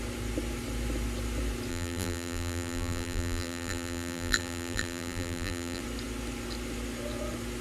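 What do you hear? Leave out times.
Steady hum of an electric fan running.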